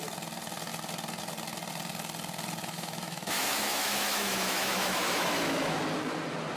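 A nitro Funny Car's supercharged V8 idles on the starting line, then launches at full throttle a little under three and a half seconds in. The launch is a sudden, far louder blast that fades off as the car runs away down the track.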